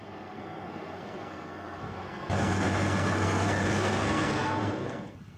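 John Deere 6170R tractor's diesel engine running as it drives along a road, slowly growing louder as it approaches. About two and a half seconds in, the sound jumps suddenly much louder and close, then drops away sharply near the end.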